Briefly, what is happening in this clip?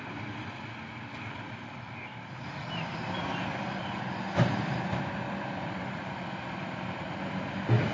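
Kobelco SK200-8 excavator's four-cylinder diesel engine working under hydraulic load, its note rising and falling as the machine digs and swings. Three sharp knocks come in the later part as the bucket loads soil into a dump truck.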